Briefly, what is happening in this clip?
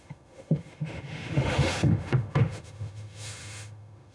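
Fabric-covered panels of a Tesla Model Y parcel shelf being slid and folded by hand: scraping rubs and a series of sharp knocks as the panels bump together.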